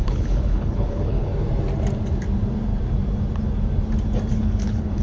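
Steady low rumble of a running vehicle engine, with a low hum that grows stronger about two and a half seconds in, and a few light clicks.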